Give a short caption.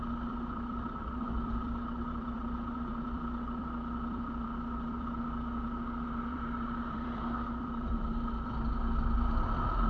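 Semi-truck's diesel engine running at low speed, a steady drone with a constant hum.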